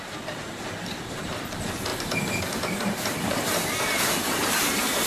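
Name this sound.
steam locomotive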